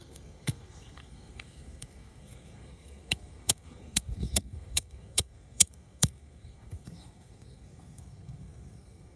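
Sharp knocks of a hand-held piece of brick striking down on another brick, crushing something small laid on top of it: one knock about half a second in, then a quick run of about eight, some with a crunch, between about three and six seconds in.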